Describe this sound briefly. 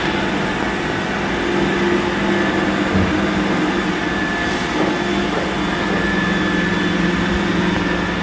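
A Roomba robot vacuum running steadily: a constant motor whine over even suction and brush noise.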